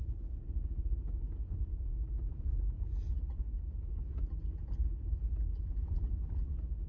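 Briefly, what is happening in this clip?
Low, steady rumble of an off-road vehicle's engine and drivetrain heard from inside the cabin while it crawls along a rough dirt track, with scattered small knocks and rattles.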